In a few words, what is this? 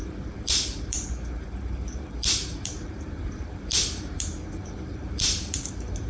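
piezo igniter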